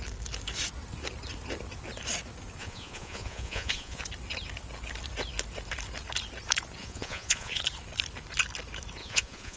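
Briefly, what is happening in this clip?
A person chewing grilled chicken close to the microphone.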